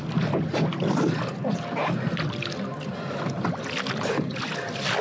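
Water splashing and sloshing around a stand-up paddleboard as it is paddled: irregular paddle strokes and wavelets slapping the board. The splashes are loudest about a second in and again near the end.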